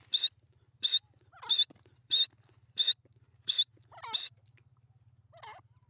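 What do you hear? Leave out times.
Grey francolin calling.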